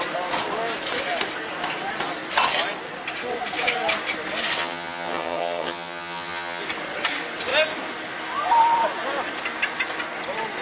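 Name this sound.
metal tools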